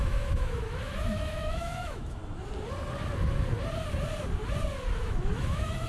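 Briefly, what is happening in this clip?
FPV racing quadcopter's brushless motors and propellers whining, the pitch wavering up and down constantly with the throttle as the drone fights strong gusty wind while trying to land.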